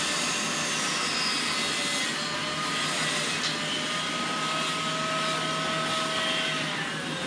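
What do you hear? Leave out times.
A machine's steady hum over a noisy rush.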